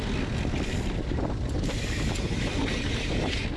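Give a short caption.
Wind buffeting the microphone of a camera riding along on a mountain bike, a constant low rumble. Scattered clicks and rattles come from the bike over the trail.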